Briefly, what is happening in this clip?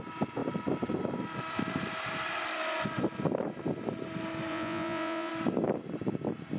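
Electric SAB Goblin 500 RC helicopter in flight: a steady motor and gear whine that shifts pitch several times as the head speed and load change.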